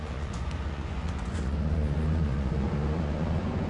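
Steady hum and rush of air from a small room's fans and air-conditioning equipment, with a few faint clicks in the first couple of seconds.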